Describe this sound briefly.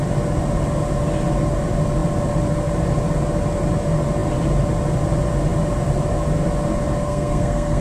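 Steady hum of machinery running at an industrial boiler: a constant mid-pitched tone over a low rumble and a hiss of air, unchanging throughout.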